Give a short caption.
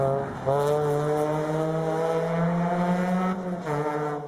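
Rally car engines at full throttle on a tarmac stage, revving up and breaking off at each gear change, one car following another.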